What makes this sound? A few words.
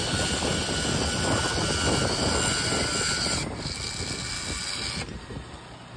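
machine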